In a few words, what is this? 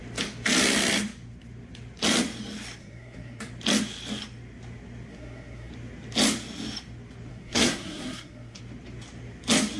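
cordless drill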